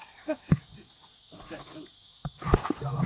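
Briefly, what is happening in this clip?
A steady, high-pitched insect chorus buzzing outdoors in summer. A few brief knocks and short snatches of voice sound over it.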